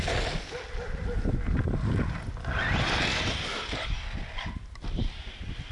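Losi Tenacity T 2S brushless 4WD RC truggy driving across the grass, its motor and tyres heard from a distance, louder for about a second two and a half seconds in. Wind rumbles on the microphone.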